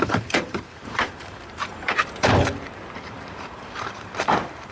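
A car door slammed shut with a heavy thump about two and a half seconds in, among a run of smaller clicks and knocks, and a second, softer thump near the end.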